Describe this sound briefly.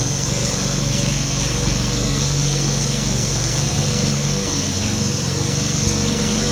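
Steady outdoor background noise: a low hum under a high hiss.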